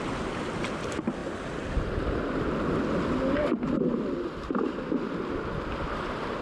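Shallow river rushing steadily over rocks, with a few short sharp knocks about a second in and again around three and a half and four and a half seconds in.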